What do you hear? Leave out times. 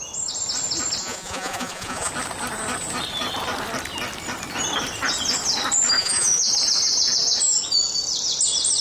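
Birds singing in repeated rapid high trills.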